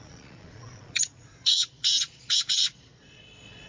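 Black francolin (kala teetar) calling close by: one loud phrase of five short, high-pitched notes about a second in. A single note is followed after a pause by four more in quick succession.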